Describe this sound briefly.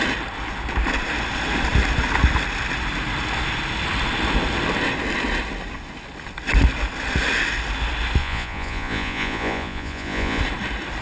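Wind rushing over a helmet-mounted action camera and a snowboard scraping over snow while riding downhill.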